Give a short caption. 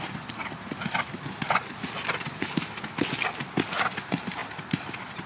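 A horse's hoofbeats on grass turf at a canter.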